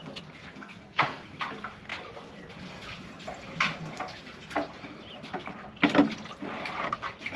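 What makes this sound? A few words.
pouring water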